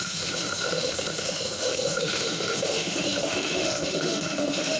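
Water pouring in a steady stream from a glass jug into a Thermomix TM6 mixing bowl through the opening in its lid.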